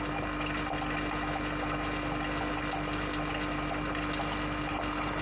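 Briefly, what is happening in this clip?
Aquarium filter running: a steady low hum under trickling water.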